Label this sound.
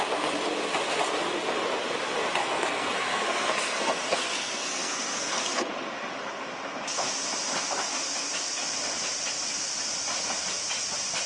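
train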